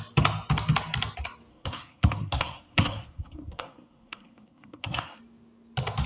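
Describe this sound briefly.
Typing on a computer keyboard.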